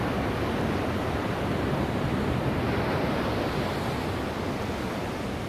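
Small ocean waves breaking and washing up a sandy beach: a steady rush of surf that swells around the middle and eases slightly near the end.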